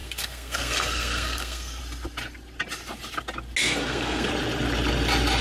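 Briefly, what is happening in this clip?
Kimchi stew cooking in a stainless steel pot on a gas burner: sizzling and bubbling, with a wooden spoon stirring and knocking lightly against the pot now and then, over a steady low hum.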